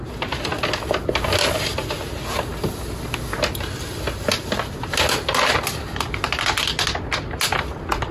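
Irregular light clicks and crinkles of hands handling a diamond painting canvas and its paper cover.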